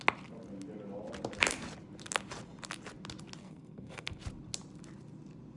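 Thick, glossy slime squeezed and stretched by hand, giving off irregular sharp clicks and small pops. The loudest pops come about one and a half seconds in.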